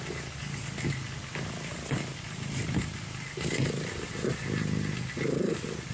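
Domestic cat purring faintly and steadily while being stroked, with a few soft clicks.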